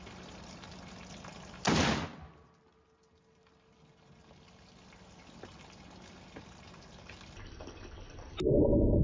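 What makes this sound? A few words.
explosion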